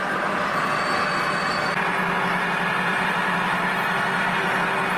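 Model train running on a layout: a steady whir of motor and wheels on track.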